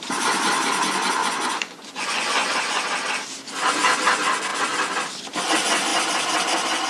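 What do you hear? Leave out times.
Felt-tip marker scribbling small circles on paper, one polka dot after another.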